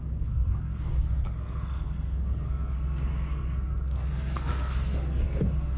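Steady low rumble of wind buffeting the microphone on a fishing kayak, with a few light knocks.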